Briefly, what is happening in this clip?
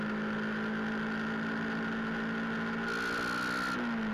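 Rieju Marathon Pro supermoto's single-cylinder engine, heard from on the bike.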